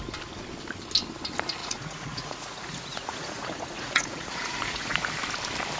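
Hot oil sizzling and crackling steadily with many small pops as maida-batter-coated pieces deep-fry in a large pan, with fresh pieces being lowered into the oil.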